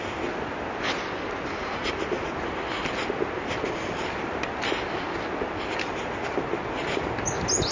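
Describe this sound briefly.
Footsteps scuffing and crunching on a dry, leaf-strewn dirt and stone trail, over a steady background hiss.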